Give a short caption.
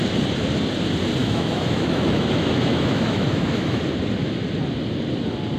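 Wind rushing over the microphone with ocean surf washing on the shore behind it, a steady rumbling noise throughout.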